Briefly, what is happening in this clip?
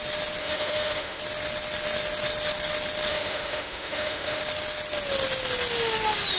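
Lander CS10 70 mm ten-blade alloy electric ducted fan, driven by a 2960 2200kv brushless motor on 6S, running at full throttle with a steady high-pitched whine.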